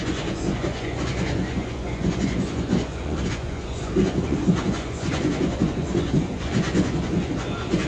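A scratch-off lottery ticket being scratched: a steady run of quick, irregular scraping strokes that grow a little louder about halfway through.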